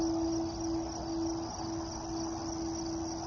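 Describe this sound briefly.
Crickets chirping steadily in a pulsing high-pitched chorus.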